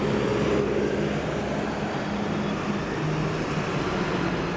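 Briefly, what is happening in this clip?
City road traffic with a hybrid double-decker bus driving through the junction among passing cars.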